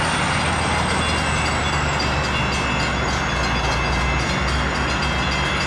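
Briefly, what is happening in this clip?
Metra commuter train with an MPI MPXpress diesel locomotive running steadily as it draws away.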